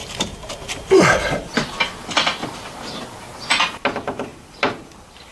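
Scattered clicks and rattles of hand work on wiring and copper tubing, with a short sound falling in pitch about half a second in.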